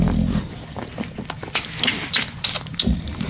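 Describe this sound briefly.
Nano American bully mother and her puppies while nursing.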